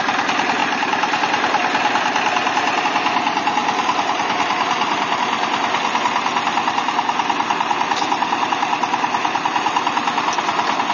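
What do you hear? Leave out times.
Walk-behind power tiller's single-cylinder diesel engine running steadily with a rapid, even chug while its rotary blades till the soil.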